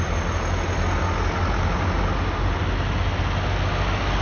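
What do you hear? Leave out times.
A line of farm tractors driving past one after another, their diesel engines running with a steady low drone.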